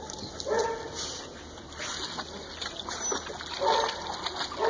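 Several dogs playing, with short pitched vocalizations coming now and then, about four times.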